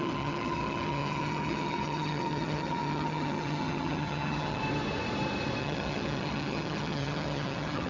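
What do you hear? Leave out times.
Renfe Cercanías Civia (series 465) electric train braking to a stop at an underground platform.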